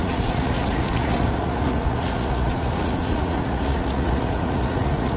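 A small bird's short, high, thin chirps, five of them at irregular intervals, over a steady low outdoor background noise.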